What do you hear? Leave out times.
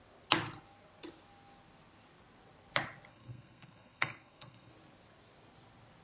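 Computer keyboard keys pressed one at a time.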